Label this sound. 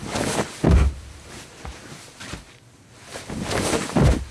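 metro train wind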